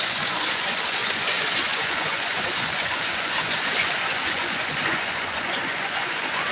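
Heavy rain falling steadily on an umbrella held overhead.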